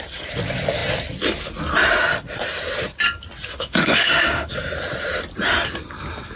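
Sniffling and nose-blowing into a tissue, a runny nose from very spicy food, with a fork and knife clicking and scraping on a ceramic plate now and then.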